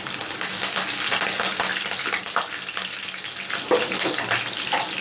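Sliced green chillies, garlic and onion sizzling in hot oil in a kadhai: a steady hiss thick with small crackling pops.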